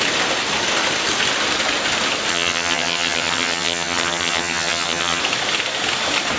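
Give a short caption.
Steady rattling din of a bell pepper packing line running: conveyors, roller sorters and a shaker bed.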